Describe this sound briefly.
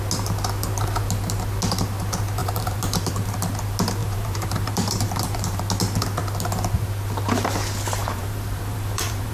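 Typing on a computer keyboard.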